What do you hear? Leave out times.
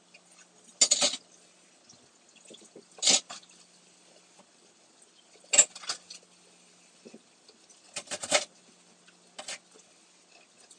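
Small tools and phone parts being handled at a repair bench.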